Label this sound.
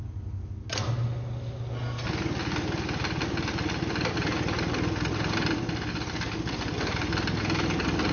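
drill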